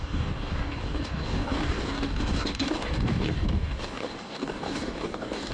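Mountain bike rolling over a loose, rocky dirt trail: tyres crunching on stones and the bike rattling, many small knocks over a steady low rumble.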